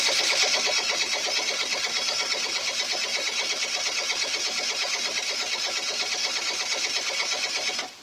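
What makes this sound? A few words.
scooter starter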